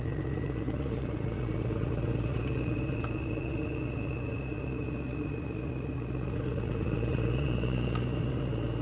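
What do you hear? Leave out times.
Heavy diesel engine sound revving up and down.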